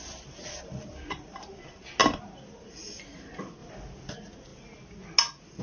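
Dishes and utensils handled on a table: a few light knocks and clinks, with two sharper clinks about two and five seconds in.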